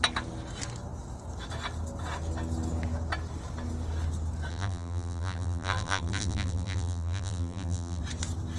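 A steady low hum, with a couple of short metallic clicks as a steel floor flange is twisted by hand onto a threaded black iron pipe.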